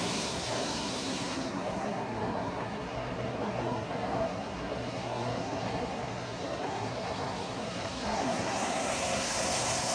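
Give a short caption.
N700A Shinkansen train pulling out of the station and accelerating. Its traction motor whine climbs steadily in pitch over a rolling rumble that gets louder.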